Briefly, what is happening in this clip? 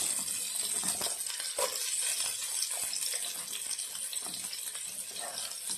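Freshly added diced red onions frying in melted butter in a pan: a steady sizzling hiss with occasional small pops.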